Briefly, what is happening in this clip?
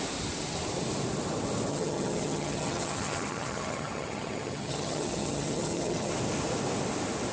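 Sea waves breaking and washing over a pebble beach.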